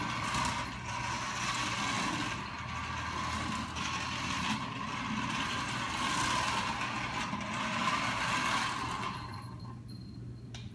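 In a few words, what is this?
RC car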